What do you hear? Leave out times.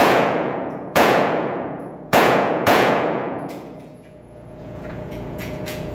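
Pistol shots fired in an indoor concrete range, each ringing out in a long echo.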